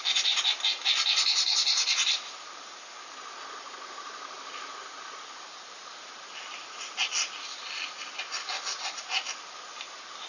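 Close handling of a plastic glue bottle and a small wooden panel: a burst of rapid scratchy clicks lasting about two seconds near the start, then fainter scraping and ticks as the glue nozzle is drawn in lines across the back of the wood.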